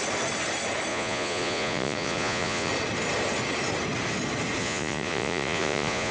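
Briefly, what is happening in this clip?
A long rake of grain hopper wagons rolling past on the rails, a steady loud rush of wheel and rail noise with a thin, high, steady squeal running through it from the wheels.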